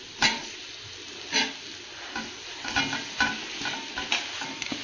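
Slotted spatula scraping and knocking against a metal kadhai while stirring a masala of onion and garlic frying in oil, over a steady low sizzle. Two loud knocks come in the first two seconds, then quicker, lighter clicks from about three seconds in.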